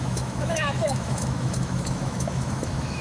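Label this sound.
horse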